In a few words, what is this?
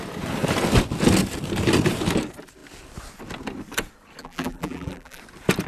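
snowmobile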